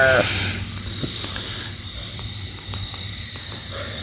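A drawn-out, quavering vocal call that ends about half a second in, followed by faint outdoor background with a steady high insect trill and a few soft ticks.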